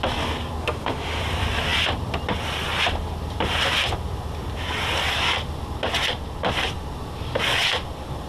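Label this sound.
squeegee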